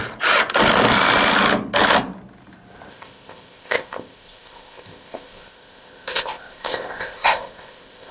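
Cordless drill driving screws into a wooden door: a few short bursts of the motor whirring, then one steady run of about a second and a last short burst, followed by a few light knocks and clicks.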